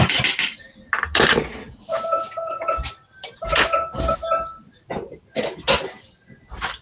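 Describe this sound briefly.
Kitchen utensils clinking and scraping on pans and a plate as food is dished up.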